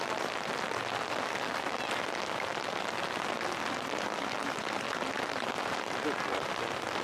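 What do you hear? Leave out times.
Steady patter of rain: a dense, even hiss made of many small drop clicks.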